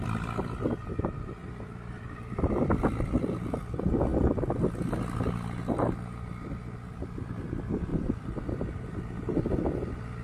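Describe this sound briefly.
Mahindra Arjun tractor's diesel engine hauling a heavily loaded trolley.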